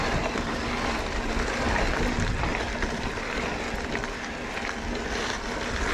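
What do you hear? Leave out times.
Mountain bike climbing a dirt and gravel singletrack: tyres crunching over grit, with scattered small clicks and rattles from stones and the bike, over a steady noise and a faint low hum.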